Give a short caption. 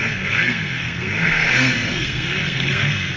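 Snowmobile engine running hard along a trail, its revs rising and falling with the throttle.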